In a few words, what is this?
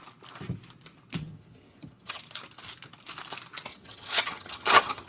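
foil wrapper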